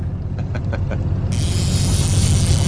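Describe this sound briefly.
Boat motor running steadily at low trolling speed, a low even hum.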